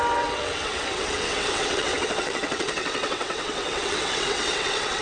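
Passenger train horn sounding a multi-note chord that stops about half a second in, then the train rolling past with a steady rumble and rapid clatter of wheels on the rails.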